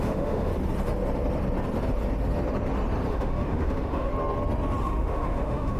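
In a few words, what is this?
motorboat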